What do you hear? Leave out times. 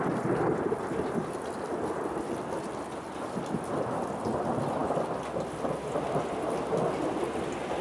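A long roll of thunder.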